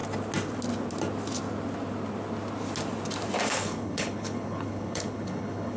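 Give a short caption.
Bitumen self-adhesive tape being peeled slowly off paper, giving about eight scattered sharp clicks and crackles as the sticky bitumen pulls away. The adhesive grips hard and leaves residue behind.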